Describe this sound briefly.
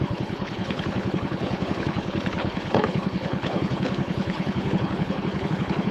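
Motorcycle engine running steadily while the bike is ridden along a rough dirt track.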